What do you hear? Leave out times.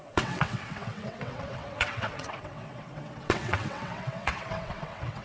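Aerial firework shells bursting.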